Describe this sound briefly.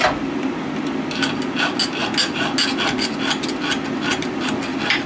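Small round file rasping in quick back-and-forth strokes on a washing machine motor's enamelled windings.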